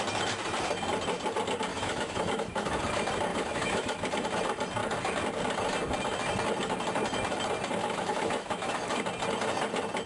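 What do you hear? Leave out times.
Roller coaster train being hauled up the chain lift hill: a rapid, steady mechanical clatter of the lift chain and the anti-rollback ratchet.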